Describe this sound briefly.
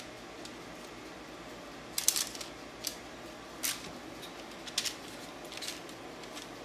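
Light, scattered crinkles and taps of parchment paper on a metal baking sheet as pieces of marinated tempeh are set down by hand, about a dozen short irregular clicks over a steady low hum.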